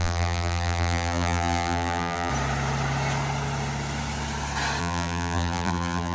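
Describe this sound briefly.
Diesel engine of a small Komatsu D20P crawler bulldozer working, its pitch rising and falling again and again as the load changes while it pushes fill.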